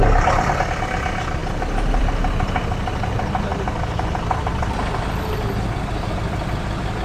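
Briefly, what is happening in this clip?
Motorhome engine running at low speed as it pulls up to a closed entrance barrier.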